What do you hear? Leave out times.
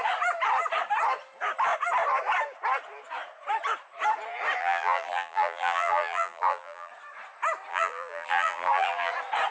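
A pack of boar-hunting dogs barking and yelping without pause, many voices overlapping in quick succession as they give chase.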